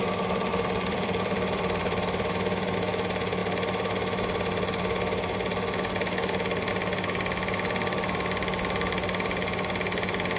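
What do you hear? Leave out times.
Cine film projector running: a steady mechanical clatter from the film-advance mechanism over a low motor hum.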